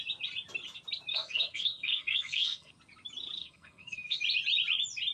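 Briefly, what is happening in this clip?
Small songbirds in an aviary singing.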